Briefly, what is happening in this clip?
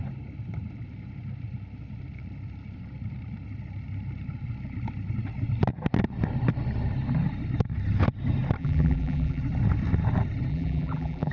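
Underwater scooter running, heard through a GoPro's waterproof housing as a muffled low rumble with water rushing past.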